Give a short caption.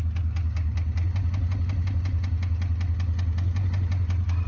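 A 5.7 HEMI V8 idles with a rapid, steady knock throughout. The knock is the sign of the damage done when the engine hydrolocked on water: a broken connecting rod and a hole in the block.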